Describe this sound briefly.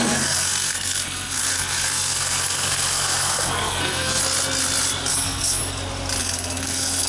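Compact excavator loading demolition debris into a small dump truck. Its engine runs steadily throughout.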